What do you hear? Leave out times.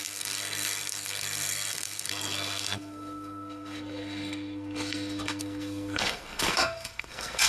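Wire-feed welder laying a bead on steel car wheel rims.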